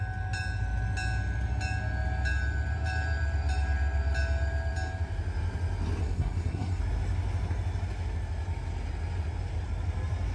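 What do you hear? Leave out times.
Diesel freight locomotives rumbling as they approach slowly, their engine sound building as they near.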